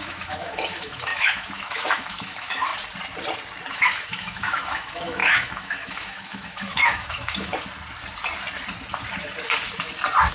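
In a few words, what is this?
frying pan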